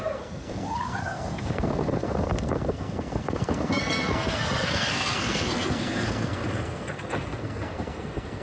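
Seven Dwarfs Mine Train coaster car rolling and clattering along its steel track, louder from about one and a half seconds in. A quick run of sharp clicks comes near the end.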